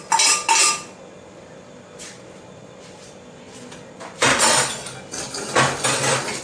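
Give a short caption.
Metal cookware and utensils clanking and clinking.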